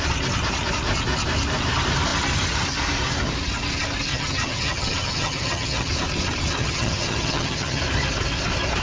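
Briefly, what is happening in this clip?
Water spraying steadily from a dog-bathing system's hose nozzle into a wet Shetland sheepdog's coat, with the system's pump running underneath.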